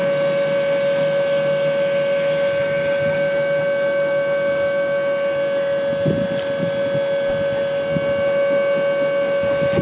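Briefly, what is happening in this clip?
Steam rotary snowplough at work, with a loud, steady whistle-like tone held without a break over irregular low rumbling.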